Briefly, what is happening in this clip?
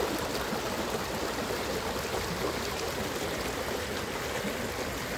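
Muddy creek water rushing and churning over rocks in a steady rush.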